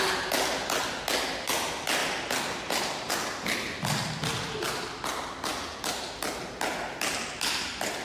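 A steady, even beat of sharp thuds on a hardwood gym floor, about two and a half a second, each ringing briefly in the hall.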